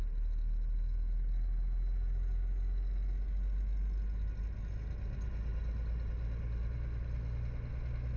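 Truck engine running steadily, a continuous low drone.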